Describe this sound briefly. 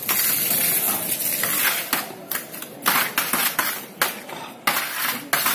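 Hand trowels scraping and clinking against a metal tray while wet mortar is mixed by hand: irregular scrapes and knocks.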